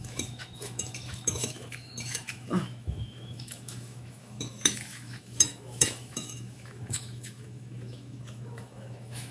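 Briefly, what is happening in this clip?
Eating by hand from a plate: irregular clicks and clinks of fingers, plate and a metal cup, with chewing, over a steady low hum.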